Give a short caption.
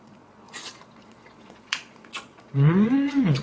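Close-up mouth sounds of a person chewing soft sliced chicken breast in tomato sauce, with scattered wet smacks and clicks.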